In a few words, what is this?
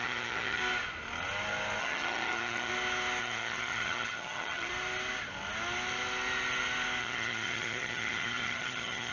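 chainsaw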